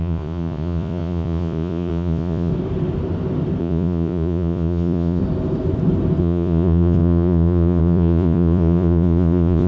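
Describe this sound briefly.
Car cabin noise while driving.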